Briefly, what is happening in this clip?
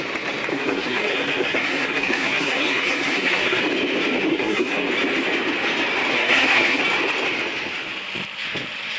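Reading & Northern 425, a Baldwin steam locomotive, sounding its chime steam whistle in four blasts, long, long, short, long: the grade crossing signal.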